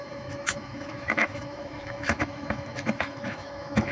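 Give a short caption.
Plastic clicks and knocks of a cordless drill's battery-pack housing being handled and fitted together. There are scattered sharp clicks.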